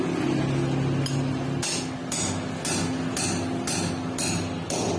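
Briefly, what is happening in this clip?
Repeated metal-on-metal hammer blows on a steel rod set inside a hatchet head's eye, driving out a stuck piece of old iron pipe handle.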